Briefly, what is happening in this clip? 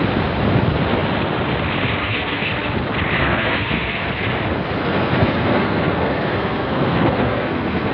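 Steady rush of wind on the microphone while riding a motorised two-wheeler, with the engine and tyre noise running underneath.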